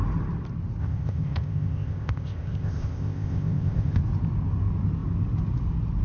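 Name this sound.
vehicle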